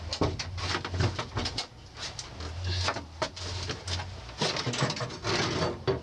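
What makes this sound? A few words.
car floor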